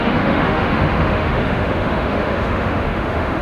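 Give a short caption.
Jet airliner taking off.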